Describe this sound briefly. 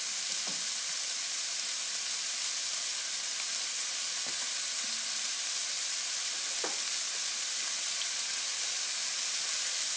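Diced chicken and ginger strips sizzling steadily in hot oil in a nonstick frying pan, with a few faint pops spread through.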